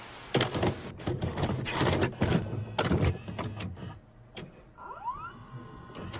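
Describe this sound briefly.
Video cassette recorder mechanism loading a tape and starting play.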